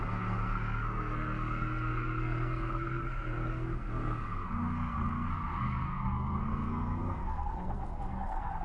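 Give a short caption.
Chevy Silverado's 5.3-litre LM7 V8 held at high revs during burnouts and donuts, with the rear tyres squealing continuously.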